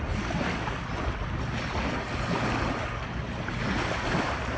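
Small lake waves washing onto a sandy shore in a steady, swelling and ebbing wash, with wind rumbling on the microphone.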